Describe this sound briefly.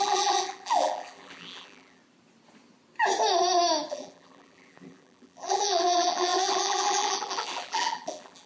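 A baby laughing hard in several separate bouts, with short quiet gaps between them.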